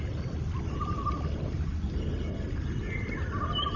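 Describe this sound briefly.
Wild birds calling.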